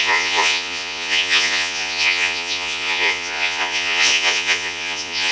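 Whole boiled eggs frying in hot oil in a steel kadai, fried golden brown: a steady sizzle dotted with sharp crackles and pops, with a metal spatula scraping and clinking against the pan as the eggs are lifted out.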